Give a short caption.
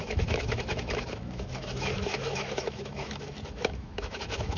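Aluminium beer cans being handled: metal rubbing and scraping, with many sharp irregular clicks as the cans knock together.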